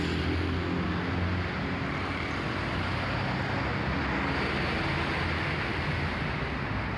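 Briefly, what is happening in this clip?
Steady roar of heavy road traffic passing: tyre and engine noise of cars and buses.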